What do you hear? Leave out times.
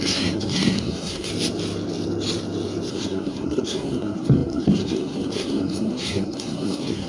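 Soft rustling and rubbing of plastic-gloved hands rolling food balls in breadcrumbs, over a steady low hum.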